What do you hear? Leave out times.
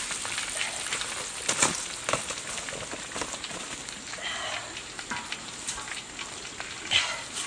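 Fish and bamboo shoots frying in a large iron wok, a steady sizzle, with a metal spatula clicking and scraping against the pan as they are stirred.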